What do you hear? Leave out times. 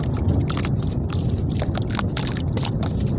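Water-soaked red sand-cement slab being crumbled by the fingers over a steel bowl of water: many small crackles and crunches as bits of the wet edge break off, over a steady low sound of water sloshing in the bowl.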